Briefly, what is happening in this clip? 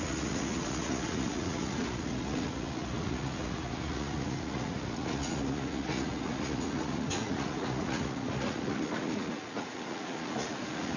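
A railway coach rolling along the track in a diesel-hauled train, heard through an open door: a steady running noise of wheels on rails, with scattered clicks over the rail joints.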